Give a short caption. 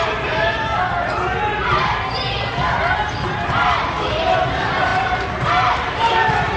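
A basketball being dribbled on a hardwood gym floor, with short bounces and knocks over constant crowd chatter from the stands, all echoing in the large gym.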